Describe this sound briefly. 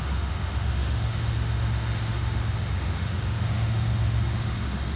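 Freight train's autorack cars rolling past with a steady low rumble.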